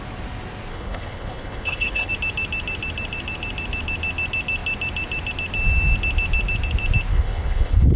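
A laser level receiver beeping rapidly, about seven high beeps a second for some five seconds, switching briefly to a steady tone partway through, its on-level signal. Low thumps follow near the end.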